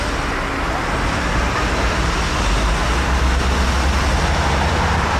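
City street traffic ambience: a steady low rumble and hiss of passing vehicles, slowly growing a little louder.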